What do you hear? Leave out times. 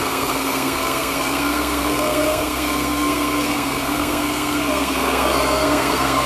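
The motors of an RC Liebherr R934 scale model excavator whirring steadily as it works its boom and bucket, the pitch shifting a little as the load changes.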